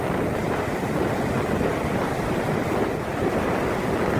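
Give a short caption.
Steady rush of ocean surf, waves breaking and whitewater washing through the shallows, with wind buffeting the microphone.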